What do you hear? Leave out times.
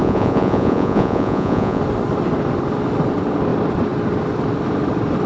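Motorcycle engine running steadily while riding, mixed with a constant rush of wind and road noise.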